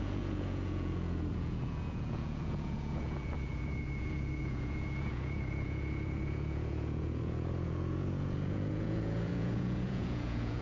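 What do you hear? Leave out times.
BMW R nineT's 1170 cc air/oil-cooled boxer twin running at low revs in slow town riding.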